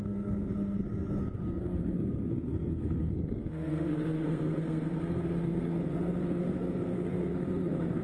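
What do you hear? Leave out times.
Blade 350 QX quadcopter's four brushless motors and propellers humming in flight, a steady pitched drone that shifts pitch a few times as the throttle changes.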